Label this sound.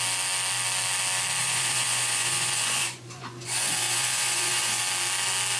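tattoo machine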